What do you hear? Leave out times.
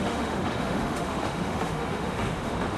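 Queensland Railways C17 class 4-8-0 steam locomotive No. 720 working past under power after departing, its exhaust beating in a steady, regular rhythm with steam hissing.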